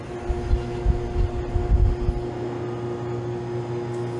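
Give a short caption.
Truck assembly plant floor noise.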